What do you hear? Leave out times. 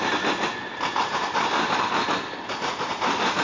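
Freight car wheels pounding over a railroad diamond crossing.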